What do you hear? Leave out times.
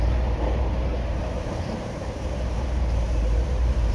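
Osaka Metro Nagahori Tsurumi-ryokuchi Line linear-motor subway train running through a tunnel, heard from inside the car.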